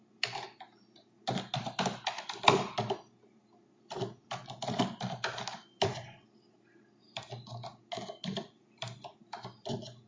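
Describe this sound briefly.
Typing on a computer keyboard: quick runs of faint keystrokes in several spurts, with short pauses between them.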